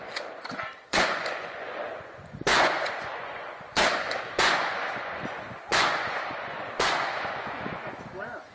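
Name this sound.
gunshot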